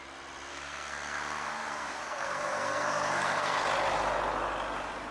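A motor vehicle passing by: a rushing engine-and-road noise that swells to a peak about three and a half seconds in, its pitch dipping slightly, then fades away.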